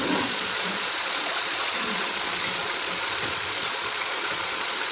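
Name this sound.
frying food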